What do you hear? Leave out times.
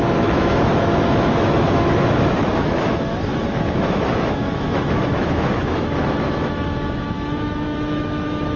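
Volantex Ranger 757-3's 3715 outrunner brushless motor and 1060 propeller running steadily in climbing flight, heard from a camera on the plane: a steady motor whine over rushing wind.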